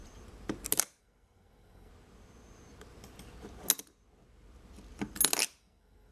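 Small metal parts of a magnetic ornament toy clinking and snapping together as figures are set onto its magnetic base: three quick clusters of sharp clicks, about half a second in, near the middle and again near the end.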